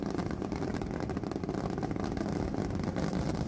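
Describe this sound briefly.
A dense barrage of aerial firework shells bursting in rapid, overlapping succession, a continuous rumble of bangs and crackle with no pauses.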